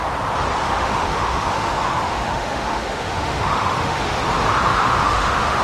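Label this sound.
wind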